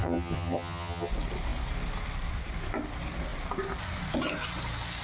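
Onion and tomato frying in oil in a frying pan, sizzling steadily, while cubed bottle gourd pieces are tipped in from a plastic plate, with a few sharp knocks as pieces land.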